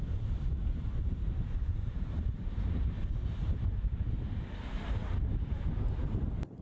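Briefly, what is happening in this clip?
Wind buffeting the microphone with a heavy low rumble.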